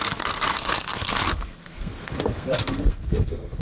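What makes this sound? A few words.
plastic bag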